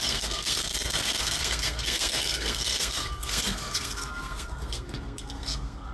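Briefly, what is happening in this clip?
Rustling and handling noise of garments being picked up and unfolded.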